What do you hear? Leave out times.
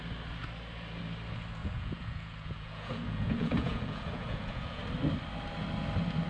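Kubota M6060 tractor's diesel engine running steadily under load as it pushes soil with its front loader bucket, with a faint steady whine above the engine note.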